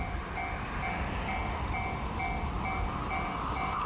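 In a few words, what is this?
train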